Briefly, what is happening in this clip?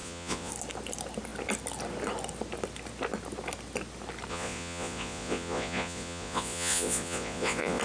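Close-miked chewing of soft, chewy cinnamon-flavoured chigiri mochi: a steady run of sticky, wet mouth clicks and smacks.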